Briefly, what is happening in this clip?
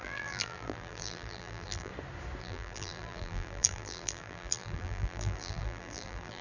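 Close-up chewing of Indian mango slices: many small, sharp wet mouth clicks and smacks throughout.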